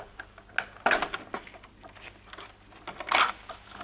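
Scattered small clicks and taps of plastic parts and a screwdriver as the air-conditioner indoor unit's circuit-board wiring is worked on. The loudest is a quick cluster of clicks about a second in, and a short scraping rattle follows past three seconds in.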